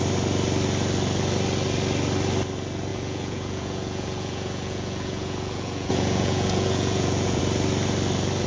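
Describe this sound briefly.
Briggs & Stratton single-cylinder engine on a walk-behind lawn mower starting: a run of quick beats that speed up.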